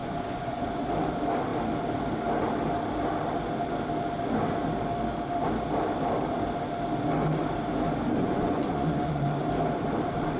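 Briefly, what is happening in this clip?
Taoyuan Airport MRT express train running through a tunnel, heard from inside the driver's cab.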